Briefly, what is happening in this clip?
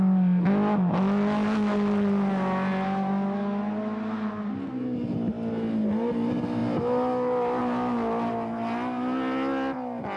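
BMW M3 E30 rally cars' four-cylinder engines revving hard at racing speed, one car after another. The pitch climbs and falls with gear changes and lifts for corners.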